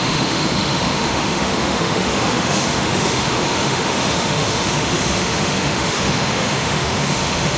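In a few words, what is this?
printing press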